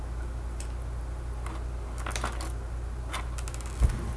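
Small screwdriver working on the screws of a toy RC helicopter's plastic body: faint scattered clicks and ticks, then a low thump a little over three and a half seconds in, over a steady low hum.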